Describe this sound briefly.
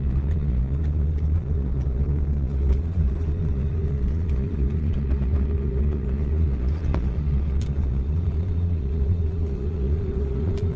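Airliner cabin noise at a window seat over the wing while the jet rolls on the ground after landing: a steady low rumble with a held engine tone that sinks slowly lower as the engines run down toward idle.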